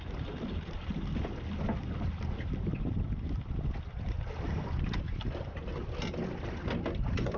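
Wind buffeting the microphone on a small boat at sea: a steady low rumble, with a few sharp knocks and clicks in the second half.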